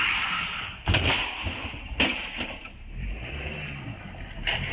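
A car crash into roadside objects: a sharp bang about a second in, another about two seconds in and a third near the end, over a steady hiss.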